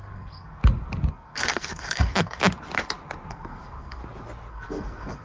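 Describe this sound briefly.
Handling noise close to the phone.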